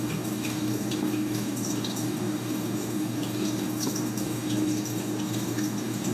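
Submersible internal aquarium filter running: a faint steady hum with a constant patter of small bubbles and trickling water at the surface.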